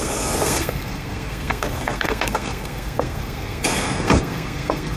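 Light clicks and knocks of things being handled at a car's open hatch, then one heavier thump about four seconds in as the car is shut.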